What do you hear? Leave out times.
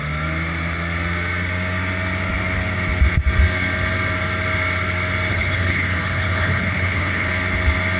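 1988 Ski-Doo Safari Citation 250 snowmobile's two-stroke engine running at trail speed.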